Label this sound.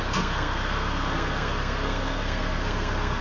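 engine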